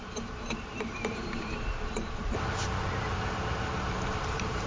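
A steady mechanical drone runs throughout, with a few light clicks and taps of the Espar diesel heater's metal parts being handled and fitted together.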